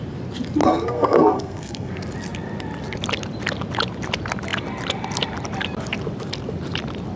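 Small dog lapping milk from a stainless steel bowl: a run of quick, irregular wet licks. Before it, about a second in, there is a brief voice-like sound.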